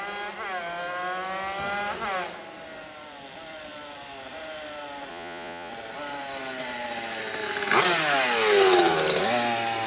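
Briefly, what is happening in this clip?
Rieju MRT Pro's two-stroke engine, fitted with an 86 cc Top Performance aluminium kit and a Voca exhaust, accelerating hard through the gears: its pitch climbs and drops back at each upshift.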